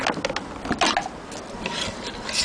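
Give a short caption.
Irregular clicks, knocks and light rattles of objects being handled, some sharp, spaced unevenly, with no machine running steadily.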